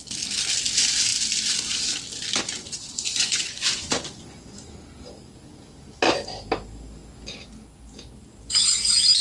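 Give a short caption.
Sharp plastic clicks and knocks as a laser-printer imaging drum unit is taken apart and its drums are handled and set down.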